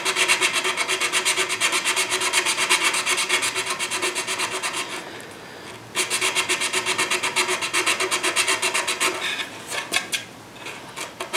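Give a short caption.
A small hand file rasping back and forth along the edge of an f-hole in a wooden guitar body, in quick short strokes. The strokes come in several runs broken by short pauses. The edges of the f-hole are being smoothed and cleaned up before finishing.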